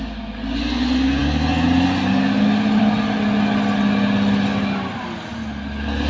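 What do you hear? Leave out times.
Caterpillar D6R XL bulldozer's diesel engine working under load.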